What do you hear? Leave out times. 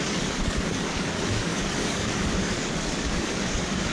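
Steady rush of a small mountain stream close to the microphone.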